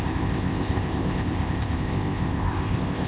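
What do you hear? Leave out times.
Diesel engine of a concrete mixer truck running steadily, with a low even hum.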